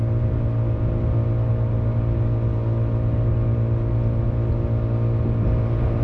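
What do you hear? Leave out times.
Vehicle engine running at a steady speed: a constant drone whose pitch does not change.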